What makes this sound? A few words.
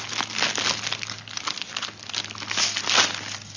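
plastic bag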